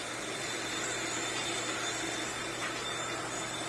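Steady whirring hum of running machine-shop machinery, even in level with no knocks or changes.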